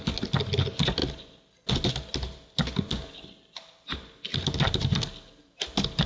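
Typing on a computer keyboard: quick keystroke clicks in four short runs with brief pauses between them.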